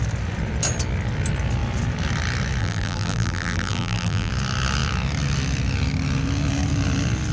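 Engines of off-road vehicles climbing a sand dune, heard at a distance over a steady low rumble. A faint engine note rises slightly about two-thirds of the way in.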